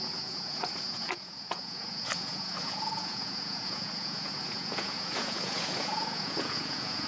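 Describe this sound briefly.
Steady high-pitched insect drone, like crickets or cicadas.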